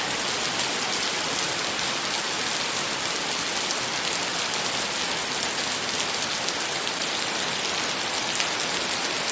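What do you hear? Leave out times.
Heavy rain falling steadily onto wet pavement and standing water, a dense, even hiss of countless drop splashes.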